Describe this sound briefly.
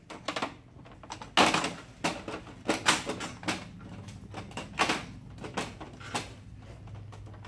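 Irregular plastic clicks and snaps, some sharp and loud, as a flathead screwdriver pries an HP laser printer's plastic side cover loose from its interlocking locking tabs.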